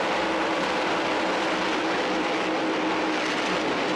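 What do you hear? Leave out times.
Several race car engines running together on the track, loud and steady throughout with slowly drifting pitch.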